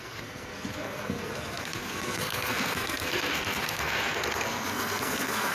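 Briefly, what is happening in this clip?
Model trains running past on a layout.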